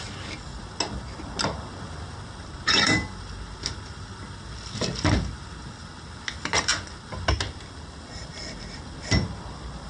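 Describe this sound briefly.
Scattered knocks and clunks of wood and metal as a short log is set and clamped in a metal bench vise. About a dozen separate knocks.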